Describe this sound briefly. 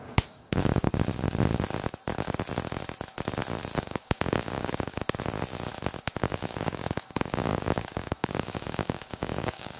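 MIG welding arc from a Harbor Freight Titanium Unlimited 200 running C25 gas and .030 solid wire on 14-gauge steel at 165 wire speed and 17 volts: a steady crackle.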